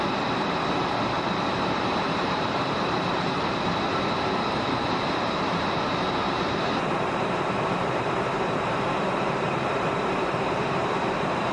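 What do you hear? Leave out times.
Steady jet-engine noise: a continuous roar with a high, even turbine whine. Its tone changes abruptly a few times.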